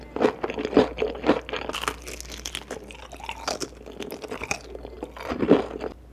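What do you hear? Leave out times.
Close-miked ASMR eating sounds: loud, crisp crunching as teeth break through the Hot Cheetos crust of a fried chicken drumstick, coming in repeated clusters of bites, with wetter chewing between them.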